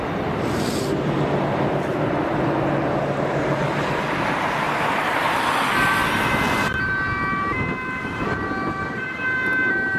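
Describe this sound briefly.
Motorway traffic noise.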